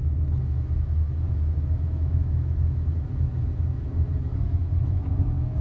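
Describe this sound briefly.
Low, steady rumble of a car on the move: road and wind noise heard from inside the cabin.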